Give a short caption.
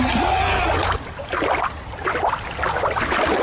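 Shallow water lapping and splashing against rocks, with wind rumble on the microphone.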